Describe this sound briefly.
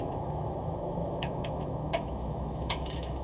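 Torque wrench with a socket being worked on the small 10 mm camshaft cap bolts of a Honda B18C4 cylinder head, giving a few scattered sharp metal clicks.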